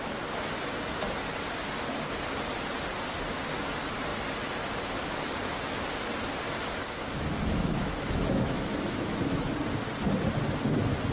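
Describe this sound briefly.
Steady rain falling.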